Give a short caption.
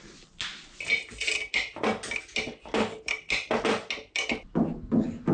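Power drill boring a hole in an exhaust manifold: a first short run.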